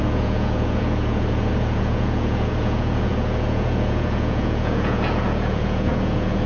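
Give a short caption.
Terex PT30 compact track loader's diesel engine running steadily, with a few light clanks over it.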